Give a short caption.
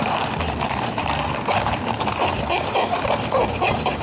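Thick plastic boba straw rubbed up and down through the hole of a plastic dome lid, stirring a cup of iced matcha milk tea.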